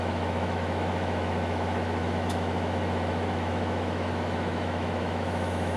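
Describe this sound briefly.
A GP40PH-2B diesel locomotive's engine hums steadily as it stands at the platform.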